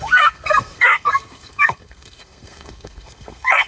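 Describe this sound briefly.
Segugio Italiano scent hounds giving voice while working a scent: bouts of quick, high yelps and barks, several in a row.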